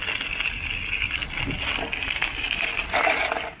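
Bicycle tyres rolling and crunching over a gravel path, a steady hiss with scattered small clicks, going quiet as the bike comes to a stop just before the end.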